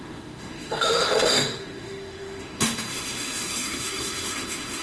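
A clatter of kitchenware about a second in, then a sharp clink near three seconds in, followed by a spoon stirring and scraping in a ceramic bowl of thick, undiluted cream-soup sauce.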